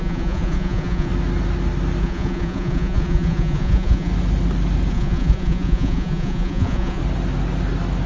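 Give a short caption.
Steady low hum of a motor vehicle engine running at an even pitch, with a few faint ticks.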